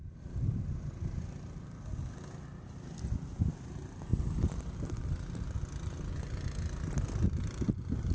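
Blizzard wind buffeting the microphone: a gusty low rumble that swells and eases, with a few light knocks.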